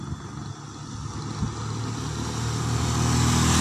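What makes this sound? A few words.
road traffic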